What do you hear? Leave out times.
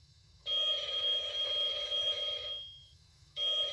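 Battery-powered Victorian-style Halloween novelty telephone playing a recorded telephone ring through its built-in speaker.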